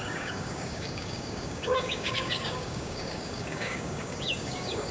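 Rural outdoor ambience: birds chirping briefly about two seconds in and a short whistled bird call near the end, over a faint, evenly pulsing insect trill.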